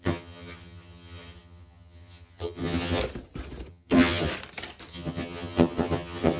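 Packaging being handled in a cardboard shipping box: a thump near the start, then crinkling of plastic wrap and tissue paper and rustling cardboard, with several sharp taps and knocks.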